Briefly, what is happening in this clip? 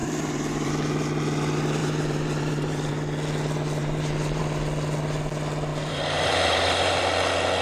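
Big articulated four-wheel-drive Steiger tractor diesels running steadily in the field. First a tractor pulls a disk harrow through the soil.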